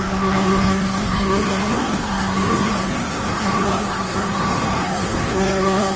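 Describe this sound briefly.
CNC router-bit profile cutter running: the high-speed spindle gives a steady whine while the small router bit cuts a curved profile through a stack of wooden boards. Higher overtones shift and come and go as the cut goes on.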